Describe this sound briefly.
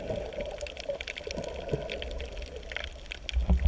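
Underwater sound picked up by a snorkeler's camera over a shallow reef: a steady wash of water noise with scattered sharp crackling clicks throughout.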